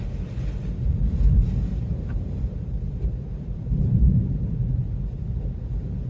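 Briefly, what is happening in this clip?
Severe thunderstorm wind buffeting the microphone as a steady low rumble.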